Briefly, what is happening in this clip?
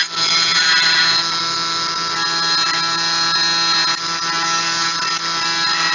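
Wood lathe spinning a silver maple burl and epoxy resin bowl blank while a bowl gouge cuts it: a steady whine of several tones over the hiss of the cut, breaking off briefly a few times as the tool lifts.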